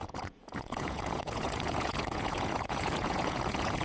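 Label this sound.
slurping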